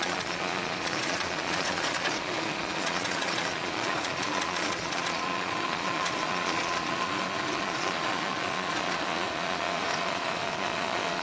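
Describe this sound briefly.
White 4000 truck's engine running steadily under way, heard from inside the cab.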